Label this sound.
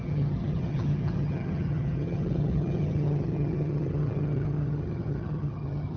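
street traffic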